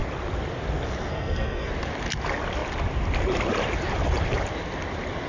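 Wind buffeting the microphone over the steady rush of shallow river water, with two short sharp clicks, one near the start and one about two seconds in.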